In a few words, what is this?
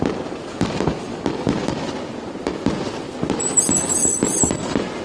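fireworks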